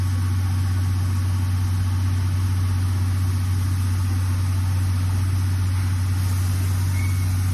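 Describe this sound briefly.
Steady low mechanical hum with a hiss over it from a C11 steam locomotive and its train standing at the platform with steam up, unchanged throughout.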